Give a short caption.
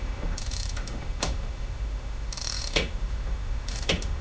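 A hand ratchet wrench ratcheting on the connecting-rod cap nuts of a Ford Model T engine, in three short spells each ending in a sharp click, over a steady low hum.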